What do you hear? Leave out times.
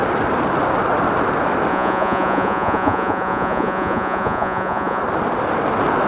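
Wind rushing over the microphone of a camera on a moving bicycle.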